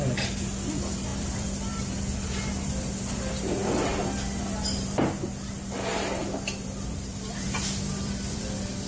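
Udon noodles being slurped from a bowl of spicy ramen, with a single sharp click of tableware a little past halfway. Under it runs a steady background hum and hiss.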